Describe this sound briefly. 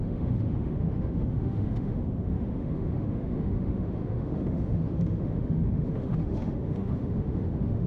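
Truck driving steadily along a highway: a constant low rumble of engine and road noise with a faint steady hum.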